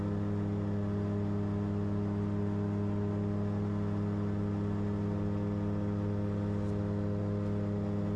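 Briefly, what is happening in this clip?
Steady cruise drone of a Titan Tornado light aircraft's engine and propeller, heard from inside the cockpit.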